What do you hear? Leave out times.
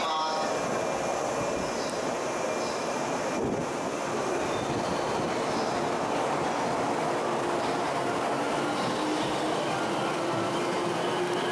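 JR 485 series electric train departing and accelerating past on the platform: loud, steady rolling noise with a whine slowly rising in pitch as it gathers speed.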